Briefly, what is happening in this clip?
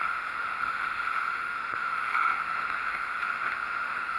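Steady rush of a waterfall close by, water pouring down onto rock.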